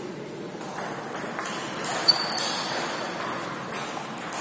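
Table tennis rally: the ball clicks off the rubber-faced paddles and bounces on the table in a quick, uneven string of sharp ticks.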